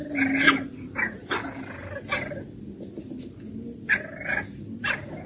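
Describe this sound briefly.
French bulldog puppies play-fighting, with short growls and high yips in irregular bursts.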